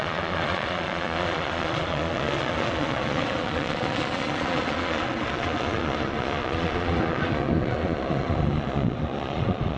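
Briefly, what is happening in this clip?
A Boeing 737-800's CFM56-7B jet engines running loud and steady as the airliner rolls out after touchdown.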